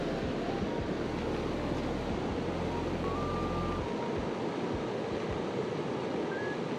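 Steady rush of a fast-running river.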